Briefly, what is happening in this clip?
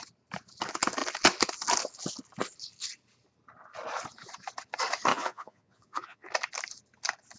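Cardboard trading-card box being torn and pulled open by hand, with rustling, crinkling and scraping of cardboard and packaging in bursts.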